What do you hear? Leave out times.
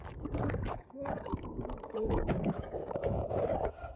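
Wind buffeting a camera microphone over choppy ocean waves as a tandem kayak rocks.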